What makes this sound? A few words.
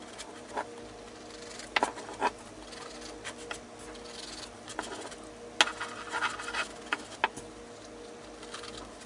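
marker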